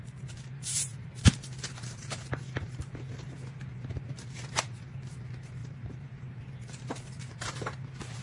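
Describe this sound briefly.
A can of refrigerated biscuit dough being opened: a run of crackly tearing as the paper wrapper is peeled off.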